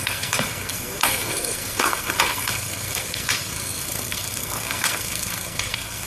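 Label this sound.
rock drill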